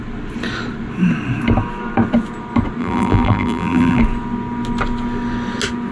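Scattered sharp metallic clicks and taps, about half a dozen, as a screwdriver, a lead-weight mold and cast lead weights are handled on a workbench, over a faint steady hum.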